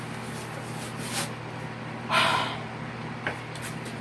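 A short, sharp exhale through the nose about two seconds in, amid soft rustling of a canvas being smoothed flat by hand. A steady low hum runs underneath.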